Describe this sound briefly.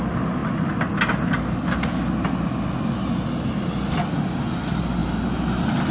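JCB 3DX backhoe loader's diesel engine running steadily under load while the backhoe digs. A few sharp metallic knocks come from the arm and bucket.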